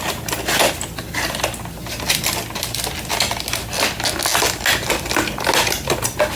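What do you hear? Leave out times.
Model locomotive's packaging being handled and pried at by hand to free the engine.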